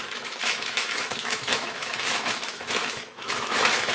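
A plastic bag of oven chips crinkling and rustling as a hand rummages in it, with many quick clicks as the chips knock together. There is a brief pause a little past three seconds.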